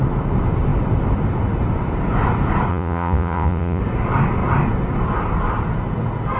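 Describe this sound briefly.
Steady low road and engine rumble inside a moving car, picked up by the dash cam's microphone.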